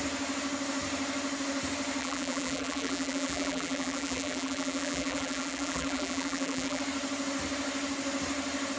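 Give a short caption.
Escalator step-cleaning machine running on moving escalator steps: a loud, steady motor hum with a fast, even pulsing.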